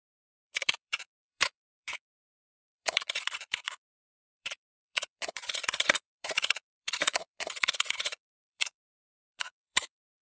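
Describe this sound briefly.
Computer keyboard typing: runs of rapid keystrokes broken by short pauses, with a few single taps between them. Each pause drops to dead silence.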